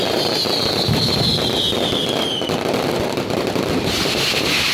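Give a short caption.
Aerial fireworks going off in a dense barrage.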